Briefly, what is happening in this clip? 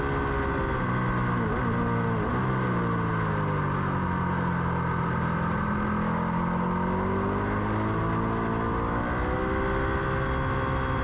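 Ducati Panigale 899's V-twin engine at track speed, revving up and down through the gears: the engine note climbs.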